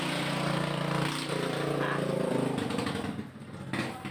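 A small engine running steadily close by, then dying away about three seconds in.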